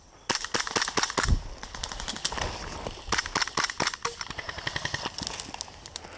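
Airsoft pistol firing sharp snapping shots: about five in quick succession, then after a pause of about two seconds a second string of about five.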